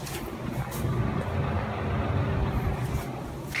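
Steady whir of a running exhaust fan, with uneven low rumbles and light knocks from a handheld camera being carried.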